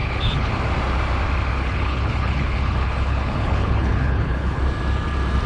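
Wind rushing over the microphone of a moving motorbike, with the bike's engine and road noise underneath. A faint steady whine comes in about three and a half seconds in.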